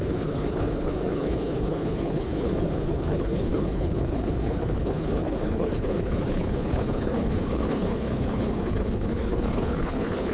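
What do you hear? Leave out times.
Rental kart engine running hard at close range, heard from on board the kart, loud and continuous, its pitch shifting slightly as the kart goes through the corners.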